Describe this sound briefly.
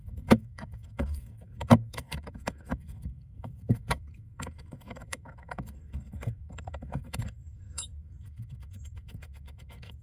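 Steel combination wrench clinking and ticking on battery terminal nuts as they are worked loose: a long run of irregular light metallic clicks, with a few louder clanks.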